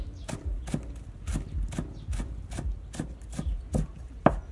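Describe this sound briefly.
Cleaver chopping green onions on a round wooden chopping block.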